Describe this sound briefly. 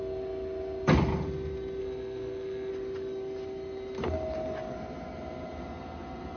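HEM VT100HLM-60 vertical bandsaw running, with a steady electric hum.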